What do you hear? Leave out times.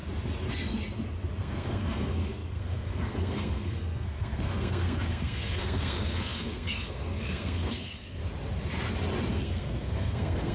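Loaded coal train cars rolling past close by: a steady rumble of steel wheels on rail, with repeated clacks and brief wheel squeals.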